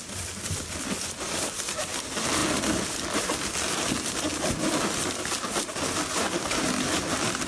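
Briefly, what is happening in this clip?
Latex and foil balloons rubbing and crinkling as they are pushed and twisted into place on a balloon column.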